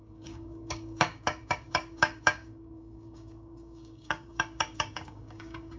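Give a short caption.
A metal knife clicking against the rim and bottom of a glass baking dish while cutting through a baked cake.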